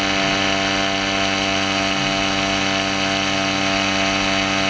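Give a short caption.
Paramotor engine and propeller running at a steady throttle in flight, one unchanging engine note.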